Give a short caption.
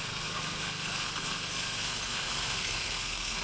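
Honda Freeway 250 scooter riding with its single-cylinder engine under the rush of wind noise.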